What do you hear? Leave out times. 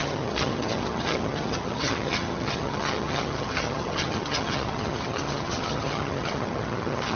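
Cloth rag rubbing along the engine block's oil-pan mating flange, wiping and degreasing it: a run of faint, short scratchy strokes over a steady background hiss.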